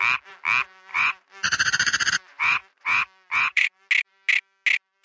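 Recorded frog croaks played as TV sound-demo content: short croaks about twice a second, a rapid rattling trill about one and a half seconds in, and quicker, higher-pitched croaks near the end.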